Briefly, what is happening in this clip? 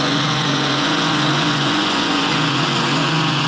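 Diesel pickup truck engine held at high revs under full load as it drags a truck-pull sled.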